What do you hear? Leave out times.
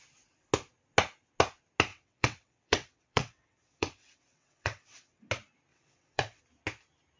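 Hands patting and knocking on a cardboard box.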